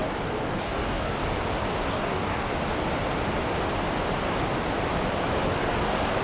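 Niagara River whitewater rapids rushing steadily, an even noise with no breaks.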